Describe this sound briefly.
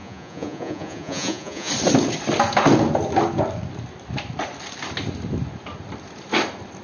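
Cardboard carton and packing being handled as a plastic-wrapped glass-top cooktop is slid out of its box.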